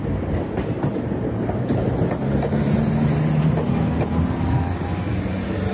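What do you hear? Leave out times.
KTM-28 (71-628-01) low-floor tram approaching and pulling in to the stop. The rumble of its wheels on the rails grows louder as it draws near.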